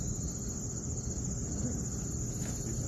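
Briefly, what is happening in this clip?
Steady high-pitched chorus of insects singing without pause.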